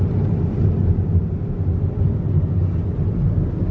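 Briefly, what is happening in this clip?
Car driving along a road: a steady low rumble of road and engine noise.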